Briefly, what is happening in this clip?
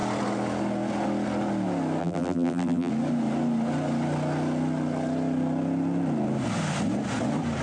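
Chevy small-block V8 of a mud truck on tractor tires, running at full throttle through deep mud. The engine pitch rises and falls several times as the revs climb and drop.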